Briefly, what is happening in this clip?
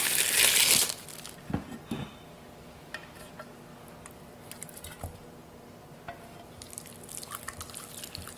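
Red silicone spatula stirring thick chilled custard cream in a glass bowl: soft, sticky scrapes and small clicks against the glass.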